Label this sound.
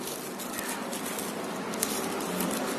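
plastic tape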